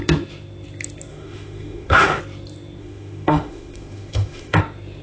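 Thick minced-meat sauce being spooned onto lasagna sheets in a baking dish: a few short, irregular wet plops and squishes with light taps of the spoon against the dish.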